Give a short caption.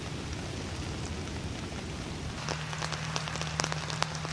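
A steady hiss like light rain.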